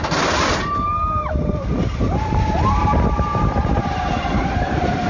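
Expedition Everest roller coaster train rumbling along its track, with a rush of wind at the start. Riders let out long held screams that slide up and down in pitch.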